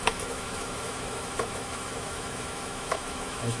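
The automatic document feeder of an HP Color LaserJet Pro MFP M177fw pulling a sheet through to scan it: a steady motor whir with a few light clicks.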